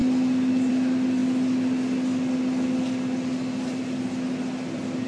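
Steady mechanical hum inside a Dulles Airport mobile lounge, with one constant low tone over an even rushing noise: the vehicle's machinery and ventilation running.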